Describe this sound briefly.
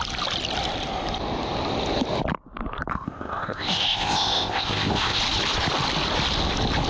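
Wind buffeting a GoPro's microphone at the waterline, with sea water sloshing and splashing right against the camera.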